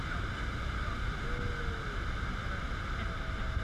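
Steady, even roar of a tour speedboat running on a river below a large waterfall: the boat's motor, rushing water and wind blend into one continuous noise.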